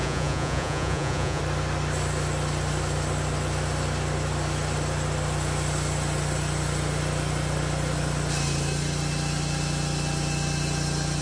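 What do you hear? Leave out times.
Hudson Oscar 336 portable bandsaw mill running steadily, its engine driving the band blade through a cherry log as the saw head is pushed along the track.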